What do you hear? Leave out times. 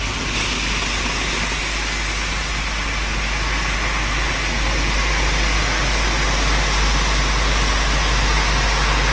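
N-gauge model train, a steam locomotive hauling covered goods wagons, running on the layout: a steady whirring hiss of the motor and wheels on the rails over a low hum.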